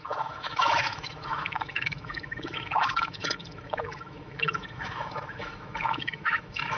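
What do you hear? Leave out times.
Catfish wriggling and flapping in shallow water and wet mud.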